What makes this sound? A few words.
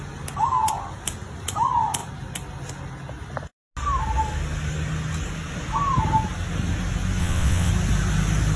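dove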